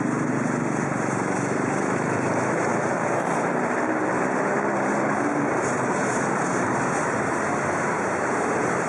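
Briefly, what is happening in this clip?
Steady din of busy street traffic: jeepney and car engines running as they pass close by.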